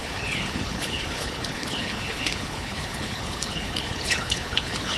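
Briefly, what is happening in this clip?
A campfire crackling softly with scattered light snaps, over a low outdoor background with faint high chirps now and then.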